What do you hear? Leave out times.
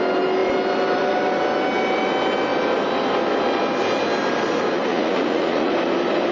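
2003 SVT Mustang Cobra's supercharged 4.6-litre V8 at full throttle, heard from inside the cabin, with engine note and supercharger whine rising through the gears.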